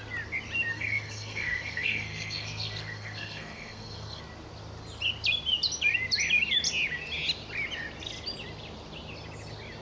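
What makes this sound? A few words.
songbird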